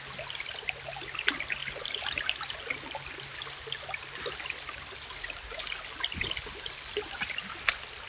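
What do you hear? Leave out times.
Shallow rocky stream babbling and trickling over stones.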